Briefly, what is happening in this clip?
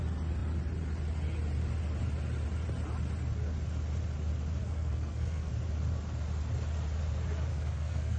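Boat engine running steadily, a loud, even low drone with a wash of noise above it.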